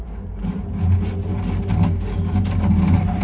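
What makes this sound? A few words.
drain snake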